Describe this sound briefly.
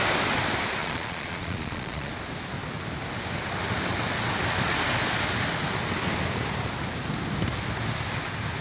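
Ocean surf breaking on a sandy beach.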